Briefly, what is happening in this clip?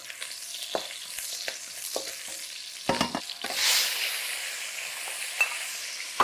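Scallion and tomato pieces sizzling loudly in hot oil in a wok as they are stir-fried, with a wooden spatula knocking against the pan now and then.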